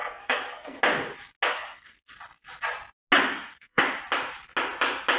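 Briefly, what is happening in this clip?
Chalk writing on a chalkboard.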